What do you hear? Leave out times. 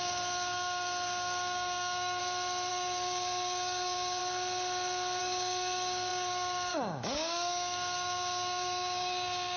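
Central Pneumatic 1-inch pistol-grip air impact wrench free-spinning with no load, a loud, steady high whine at full speed.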